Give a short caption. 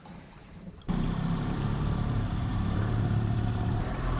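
Yamaha 9.9 outboard motor running steadily, its propeller churning the water.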